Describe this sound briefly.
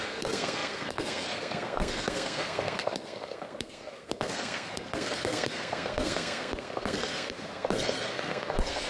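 A 77-shot, 25 mm calibre combined multi-effect firework cake firing shot after shot.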